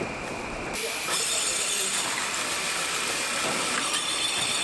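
Confectionery cutting machine with a row of rotary blades running, a steady mechanical noise with hiss. It gets louder and brighter about a second in.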